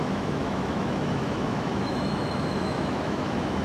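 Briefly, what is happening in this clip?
E6 series Komachi shinkansen creeping slowly in to couple with the Hayabusa, its nose coupler exposed: a steady running noise with a low hum.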